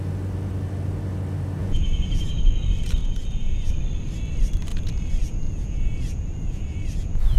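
Steady low hum of an empty office for about two seconds, then an abrupt, louder change to street ambience. The street sound is a steady high insect drone and repeated bird chirps over a low rumble.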